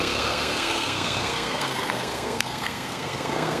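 A motor engine running close by, loud and steady, with a few faint clicks.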